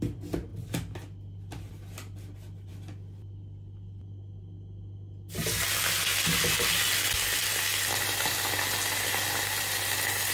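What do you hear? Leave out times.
A few light clicks of a knife cutting potatoes.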